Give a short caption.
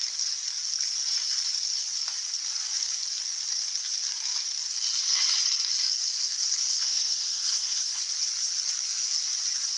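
Masala-coated sardines shallow-frying in hot oil in a pan.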